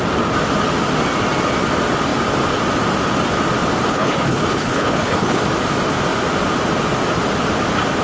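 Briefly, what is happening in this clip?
Steady rushing noise with a faint high whine running through it, unbroken throughout.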